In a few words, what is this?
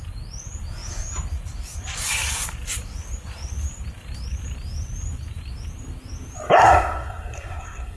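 sparrow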